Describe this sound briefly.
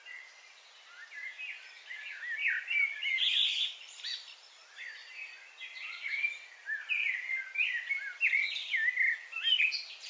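Small birds chirping and twittering in several bouts of quick, high notes, with lulls between.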